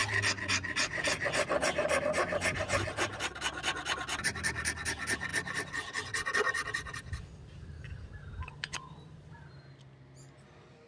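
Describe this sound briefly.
A hand saw cuts through a wooden axe handle in quick back-and-forth strokes.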